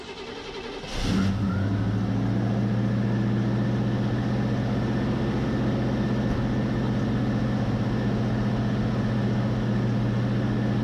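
1971 Pontiac Ventura's engine on a cold start with its freshly rebuilt carburetor: cranked for about a second and a half, it catches and settles into a steady idle.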